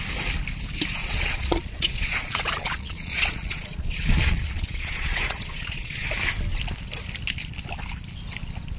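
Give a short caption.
Hands squelching and sloshing through wet mud and shallow water, with scattered wet slaps and splashes.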